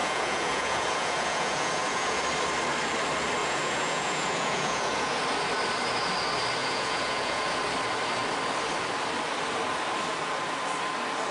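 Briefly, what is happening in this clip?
GWR Class 800 intercity train running past along the platform.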